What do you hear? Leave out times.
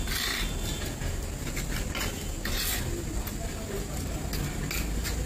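Potting soil being scraped and dug over lightly by hand to loosen it, in short rasping scrapes.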